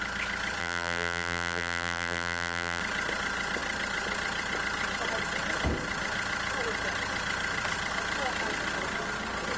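Steady engine running at idle, starting and cutting off abruptly, with faint voices under it.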